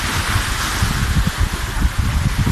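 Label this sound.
sea waves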